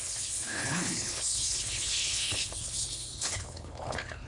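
Pneumatic impact wrench spinning the flywheel nut off a Honda GCV190 engine, with a loud hiss of air that stops about two and a half seconds in. A couple of light metal clicks follow.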